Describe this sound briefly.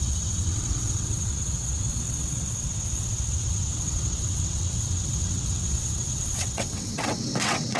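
Steady, high-pitched chirring of insects with a low background hum.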